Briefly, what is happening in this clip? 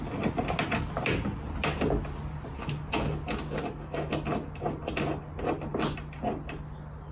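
Scattered knocks, clicks and light clatter as an Aixam Crossline's tailgate is held in its opening and fitted back onto its hinges.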